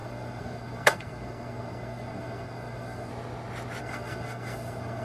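Steady low hum of the room and equipment, with one sharp click about a second in and a few faint clicks near the end as the laptop is worked by hand.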